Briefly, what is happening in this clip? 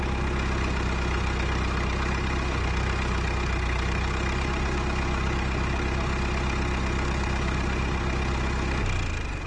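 Tractor diesel engine idling steadily.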